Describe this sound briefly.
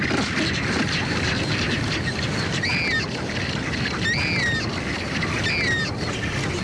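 Rockhopper penguin colony: a dense din of calling birds.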